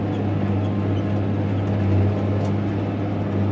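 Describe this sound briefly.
Tractor engine running steadily under load, driving a New Holland large square baler through the hay, heard from inside the tractor cab.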